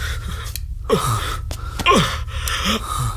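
A man gasping and panting in distress, with short cries that fall in pitch, several times in quick succession, over a steady low hum.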